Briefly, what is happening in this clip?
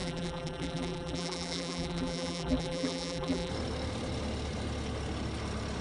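1908 Jackson veteran car's engine running steadily as the car drives along, heard from the driver's seat.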